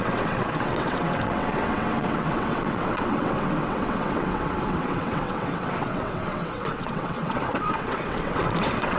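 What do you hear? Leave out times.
Vehicle driving noise from a dash-cam recording.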